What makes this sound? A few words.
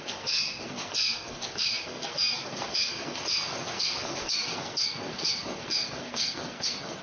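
stationary engine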